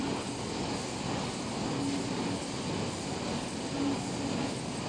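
Box embossing machine running, with hall machinery noise around it: a steady mechanical rattle, a short low tone that comes back about every two seconds, and faint high ticks about twice a second.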